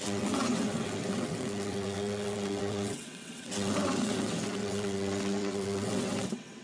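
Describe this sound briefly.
Monsieur Cuisine Connect food processor's motor stirring a heavy load of beef and vegetables on slow reverse speed.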